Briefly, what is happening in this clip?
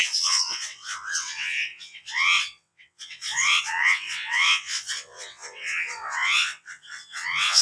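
Mixed aviary of caged birds, lovebirds among them with mynas and other small birds, squawking and chirping.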